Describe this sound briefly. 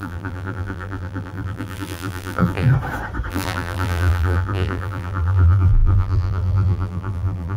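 A dog panting fast and steadily, faint.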